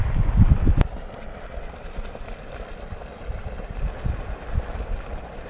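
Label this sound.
wind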